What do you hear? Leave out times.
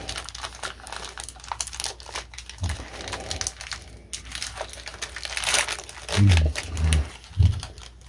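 Foil wrapper of a Pokémon TCG booster pack crinkling and tearing as it is handled and opened, with trading cards rustling. It comes as an irregular string of crackles and rips.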